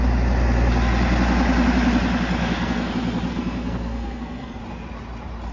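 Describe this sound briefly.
Darjeeling Himalayan Railway toy train passing close by.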